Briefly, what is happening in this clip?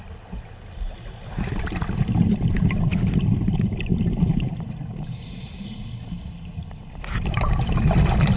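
Scuba diver breathing underwater through a demand regulator: three slow breaths, each a hissing inhale and a long low rumble of exhaled bubbles.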